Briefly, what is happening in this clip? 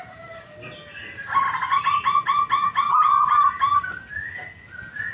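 Zebra dove (perkutut lokal, the local type) cooing.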